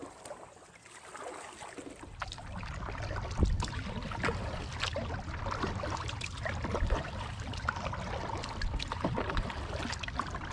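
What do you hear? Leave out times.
Water splashing and trickling from paddle strokes as a sit-on-top kayak is paddled out over calm water, with a few light knocks.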